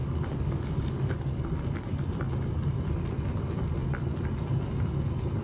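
Mugwort doenjang soup boiling in an earthenware pot: a steady low rumble with many small bubbles popping and crackling.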